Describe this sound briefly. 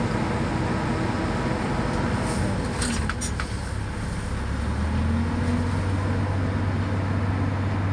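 Heavy diesel truck engine running under load, heard from inside a vehicle cab, its pitch rising and falling as it pulls along.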